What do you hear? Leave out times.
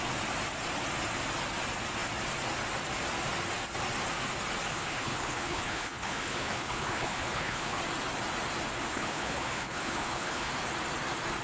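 Flash-flood torrent of muddy water rushing down a street: a loud, steady rushing noise.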